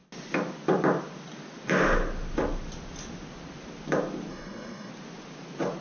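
Knocks and clicks of a hand tool and steel wire against a plastic wheel hub as the tensioning wire is pushed into its slit. There are about seven separate knocks, the loudest about one and a half seconds in.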